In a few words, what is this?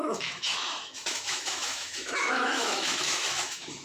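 dog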